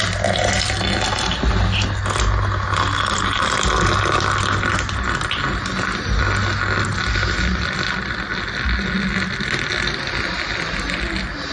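Freshly boiled water poured in a thin stream from a saucepan into a glass jug over a tea bag, a steady faint splashing as the jug fills.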